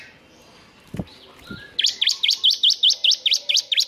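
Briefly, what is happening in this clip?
Bar-winged prinia (ciblek) singing.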